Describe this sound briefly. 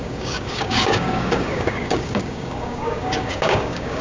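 Sharp clicks and knocks of a drinks vending machine being handled: its plastic delivery door and a plastic bottle taken out of the bin.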